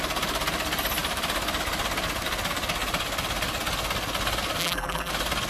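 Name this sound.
tractor engine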